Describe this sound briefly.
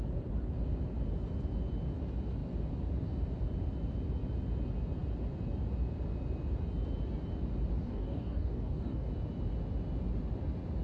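Steady cabin noise of an Airbus A320 in flight on approach, heard from inside the cabin: an even low rumble of engines and airflow, with faint thin whines that come and go.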